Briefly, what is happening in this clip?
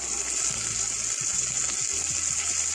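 Sliced onion, ginger, garlic, chili and lemongrass sautéing in a little hot oil in a stainless steel pot: a steady frying sizzle with a few faint clicks.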